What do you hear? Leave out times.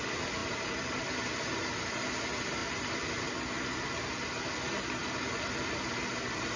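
Countertop blender motor running steadily on a jar of ice, frozen strawberries and yogurt with no liquid added. The thick mix is not blending: "it's not, like, working."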